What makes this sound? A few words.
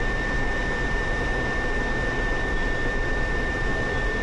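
fan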